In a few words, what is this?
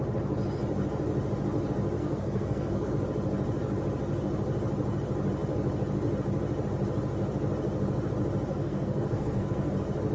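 washing machine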